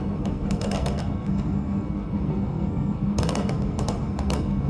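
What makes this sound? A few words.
pen on paper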